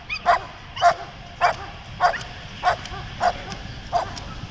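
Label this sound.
dog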